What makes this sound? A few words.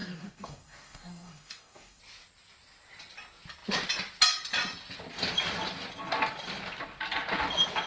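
voices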